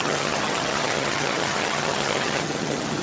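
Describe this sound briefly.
Shallow stream flowing over pebbles, a steady wash of water.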